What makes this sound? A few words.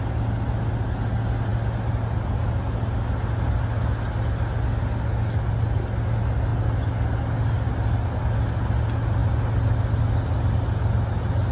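locomotive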